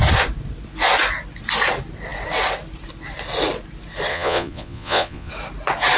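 Wire-bristle slicker brush drawn through a cat's fur in repeated strokes, each a short brushing noise, roughly one a second.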